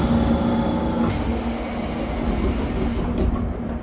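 Electric commuter train standing at a platform with its doors open: a steady hum from the train's equipment, with a stretch of hiss that starts abruptly about a second in and fades out about three seconds in.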